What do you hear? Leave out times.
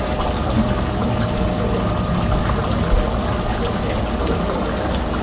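A frying pan of shrimp, flat-bean and potato curry simmering on a gas burner, its gravy bubbling steadily.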